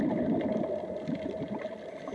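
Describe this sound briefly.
Scuba diver breathing through a regulator underwater.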